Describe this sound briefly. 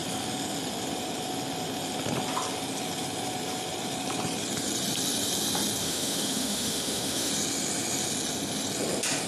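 Surgical suction through a perforated Poole suction tip drawing warm saline lavage fluid out of the open abdomen.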